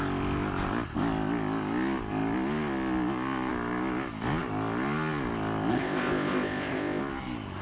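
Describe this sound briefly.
2021 Yamaha YZ250FX's single-cylinder four-stroke engine heard on board while trail riding, its pitch rising and falling over and over as the throttle is opened and closed, with a few brief knocks along the way.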